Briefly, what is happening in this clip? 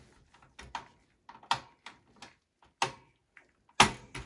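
Screwdriver and gloved hands working a desktop PC's CPU heatsink-fan cooler loose and lifting it off the motherboard: a run of irregular metal-and-plastic clicks, taps and rattles.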